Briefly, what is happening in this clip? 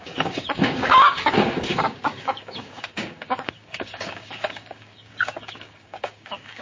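A flock of chickens clucking while pecking at feed in a plastic basin: many quick small taps throughout.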